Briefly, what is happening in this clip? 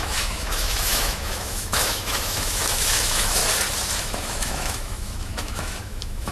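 Plastic film rustling and crinkling as it is handled.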